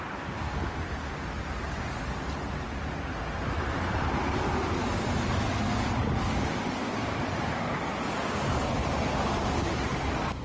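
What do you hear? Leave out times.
Steady traffic passing on a busy multi-lane road, with a heavier vehicle rumbling past.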